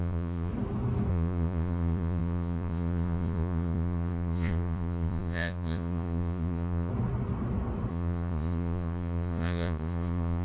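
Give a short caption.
Steady low hum of a car heard from inside the cabin, with a few brief clicks along the way.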